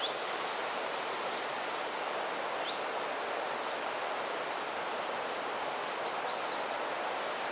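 Steady outdoor background hiss with a few faint, high bird calls over it: two short rising chirps in the first three seconds, then scattered brief high notes and a quick run of four short notes in the second half.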